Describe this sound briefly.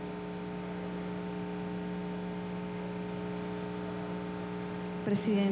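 Steady electrical mains hum from the sound system, a fixed low tone with several fainter higher ones and no change in pitch.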